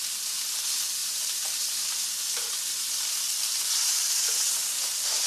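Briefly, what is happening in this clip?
Lamb chops searing in hot cast-iron skillets.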